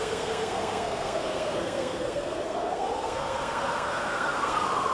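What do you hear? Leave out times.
Storm wind howling.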